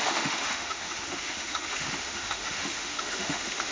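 Muddy water splashing and churning around a small homemade tractor stuck in a mud pit, with the tractor's engine running steadily underneath.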